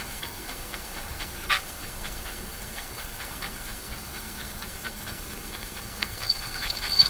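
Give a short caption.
Shiba Inu dog panting with its tongue out.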